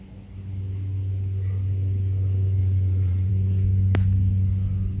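A steady low hum with a clear pitch, growing louder over the first couple of seconds and then holding; a single faint click about four seconds in.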